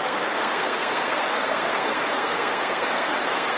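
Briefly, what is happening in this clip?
A mountain stream rushing steadily.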